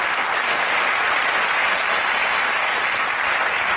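Studio audience applauding a comedian's punchline, a steady wash of clapping that begins to thin out near the end.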